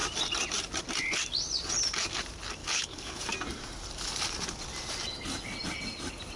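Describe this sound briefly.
Grass and weeds rustling and snapping as they are cut by hand with a small blade, in dense bursts of crackling strokes, while birds chirp.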